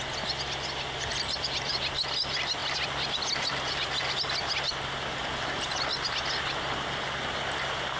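Outdoor ambience of small birds chirping and twittering in quick high calls, busiest in the first half, over a low steady hum.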